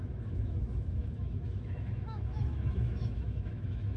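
Steady low rumble of a train carriage running, heard from inside, with faint passenger voices.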